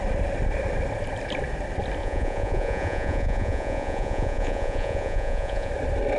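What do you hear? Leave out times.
Muffled underwater sound picked up by a camera just below the surface: a fluctuating low rumble of moving water with a steady hum, and a few faint clicks.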